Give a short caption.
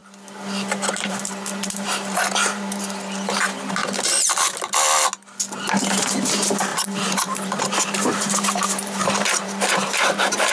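Cordless drill-driver driving screws from inside a drawer box into the MDF drawer front, its motor whining steadily in several runs with short pauses between them, plus knocks of the work being handled.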